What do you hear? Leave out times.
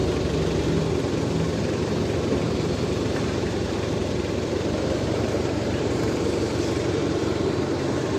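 Toyota forklift's engine running steadily as the forklift drives with a load, a constant low hum.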